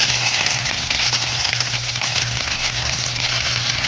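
Chopped red onions sizzling in sesame oil in a pan: a steady hiss with scattered sharp crackles. The onions are well softened.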